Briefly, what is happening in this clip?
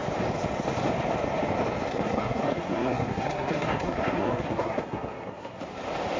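Steam-hauled train under way: carriage wheels clattering over the rail joints along with the running noise of the train.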